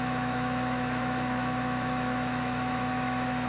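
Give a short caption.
Harbor Freight Predator wood chipper's small single-cylinder gas engine running steadily at speed.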